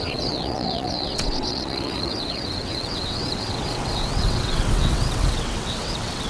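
Field ambience: a steady high insect trill with short falling chirps repeating over it, above a low rush of wind that swells twice.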